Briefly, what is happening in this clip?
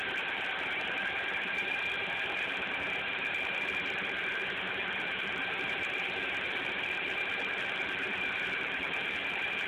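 Walker riding mower's engine running steadily while mowing, with a steady high whine on top.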